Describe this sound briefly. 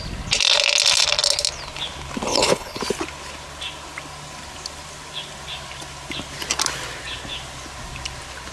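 Shallow river water splashing and dripping in many small scattered splashes.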